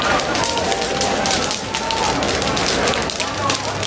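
Big fire of a burning New Year's effigy's wooden frame, crackling with many sharp pops, while a crowd talks.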